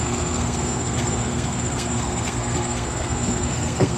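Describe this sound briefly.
Insects trilling in a steady, high-pitched, unbroken drone.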